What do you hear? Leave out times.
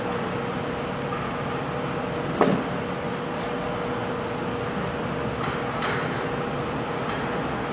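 Hand cutting pliers snipping and scraping at a wire over a steady mechanical hum.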